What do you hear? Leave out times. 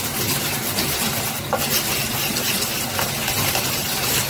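Malai (milk cream) mixed with cold water being beaten by hand in a stainless steel bowl, a rapid, continuous stirring with the utensil scraping and clinking against the metal. This is the churning stage that splits the cream into butter and water for making ghee.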